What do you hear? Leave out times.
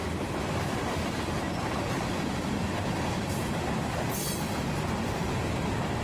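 Wheeling & Lake Erie freight train passing.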